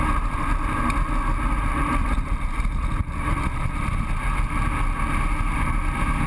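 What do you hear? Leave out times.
Steady rush of wind and road noise buffeting a GoPro's microphone on a road bike descending at speed.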